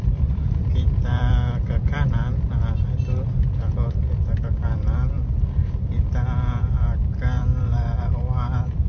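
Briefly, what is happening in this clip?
Steady low rumble of a car's engine and tyres heard inside the moving car's cabin, with a voice talking over it at intervals.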